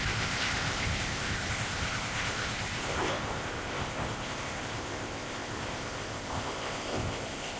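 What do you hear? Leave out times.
A waterfall's water rushing, a steady even noise without break.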